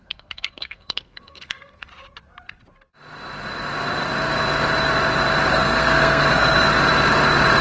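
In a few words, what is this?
electric motor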